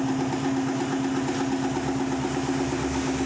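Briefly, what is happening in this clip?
Hino EM100 six-cylinder diesel engine idling steadily, running again after years standing unused.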